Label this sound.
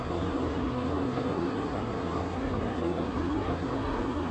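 machine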